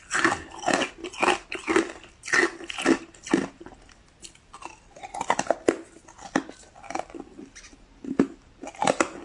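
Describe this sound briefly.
Hard ice blocks dusted with matcha powder being bitten and chewed.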